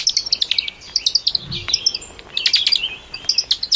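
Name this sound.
bird chirps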